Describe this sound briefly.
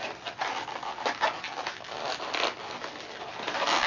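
Inflated latex modelling balloons squeaking and rubbing against each other as hands twist a small bubble and work it into the balloon sculpture.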